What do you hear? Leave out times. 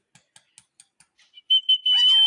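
Indian ringneck parakeet whistling and calling.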